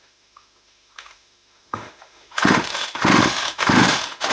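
Petrol chainsaw's recoil starter cord pulled in quick succession, about four short whirring pulls starting about two and a half seconds in, spinning the engine over with its spark plug out of the cylinder to test for spark; the engine does not fire.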